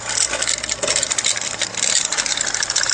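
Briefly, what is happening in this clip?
Small model locomotive's gearhead motor and helical gear drive running.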